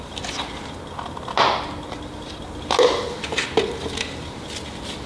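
A few sharp knocks and clicks of workshop items being handled and set down, likely the funnel, measuring cup and dipstick after topping up the oil. The two loudest come about one and a half and three seconds in, each with a brief ring.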